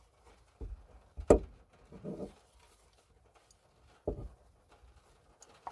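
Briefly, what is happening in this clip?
Plastic boot-opening switch and handle unit of a Volkswagen Golf Mk5 being twisted and worked loose in its tailgate opening: a series of irregular knocks and clicks.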